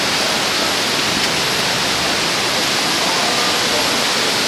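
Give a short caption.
Steady roar of Wachirathan Waterfall in heavy rainy-season flow, an even, unbroken rush of falling water.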